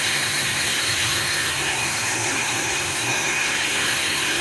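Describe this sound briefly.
Small handheld heat gun running steadily, blowing hot air over wet alcohol ink on tiles.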